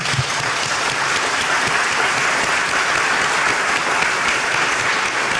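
Audience applauding: dense, steady clapping from a roomful of people.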